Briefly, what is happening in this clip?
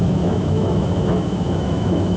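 WEDway PeopleMover car running along its track: a steady low hum.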